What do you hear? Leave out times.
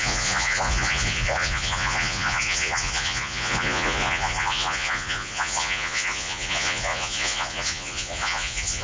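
A small stream of water trickling and dripping over rocks, with many small splashy drips.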